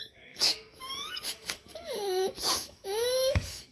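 High-pitched pretend baby crying for a doll having its ear pierced: a string of short, wavering wails that rise and fall. A sharp thump about three and a half seconds in.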